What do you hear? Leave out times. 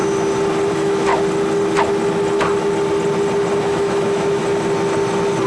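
A steady droning hum with hiss, holding two close low tones.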